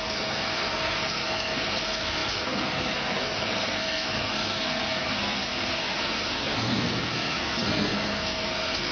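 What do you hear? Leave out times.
Automatic eye-drop filling machine running: a steady mechanical noise with one constant tone held through it.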